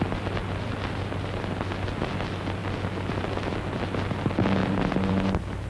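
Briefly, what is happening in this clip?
Continuous crackle and hiss of a worn 1930s optical film soundtrack over a low steady hum, broken by a few soft knocks.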